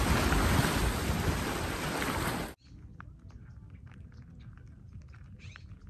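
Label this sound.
motorboat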